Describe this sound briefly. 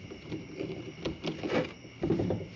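Ryobi cordless drill and loose drill bits being handled at a wooden bench during a bit change: scattered light clicks and knocks.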